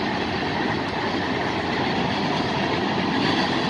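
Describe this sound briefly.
Freight cars of a mixed freight train (tank cars, covered hoppers, boxcars) rolling past, a steady noise of steel wheels running on the rails.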